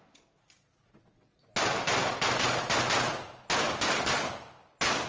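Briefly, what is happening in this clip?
Rapid pistol shots from a Glock 17 Open-division gun, fired in quick pairs in two long strings.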